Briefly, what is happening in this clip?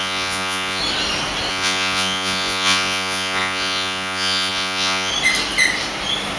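Jack Russell terrier chewing a plush squeaky toy, making it squeak.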